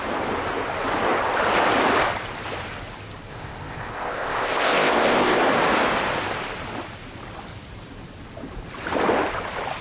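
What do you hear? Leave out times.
Ocean surf.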